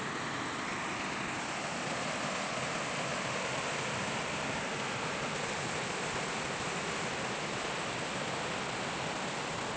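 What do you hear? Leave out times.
River rapids.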